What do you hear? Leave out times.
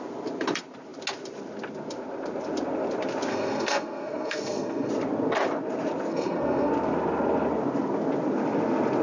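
Inside an automatic Mercedes-Benz car pulling away from the kerb.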